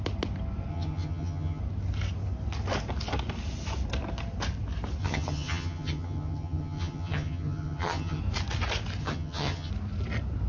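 A small hand tool stirring and scraping soil in a plastic pot, making irregular crunching scrapes and clicks, as organic fertilizer is worked into the soil. A steady low hum runs underneath.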